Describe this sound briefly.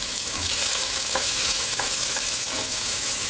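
Diced onions sizzling in hot oil in a stainless steel pot, a steady frying hiss. A wooden spoon stirs them, giving a few soft knocks and scrapes against the pot.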